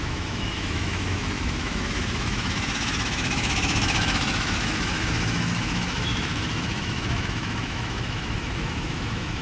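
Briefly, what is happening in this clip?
City street traffic.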